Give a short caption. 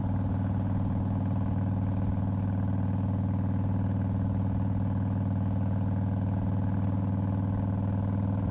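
Harley-Davidson Road King's Twin Cam 88 V-twin running under way.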